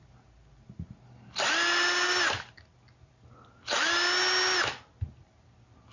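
Power drill with a 2.6 mm bit drilling out the holes in a 3D-printed ABS part: three short runs of about a second each, about one and a half, three and a half and five and a half seconds in. In each the motor whine spins up, holds steady and winds down, with quiet gaps between.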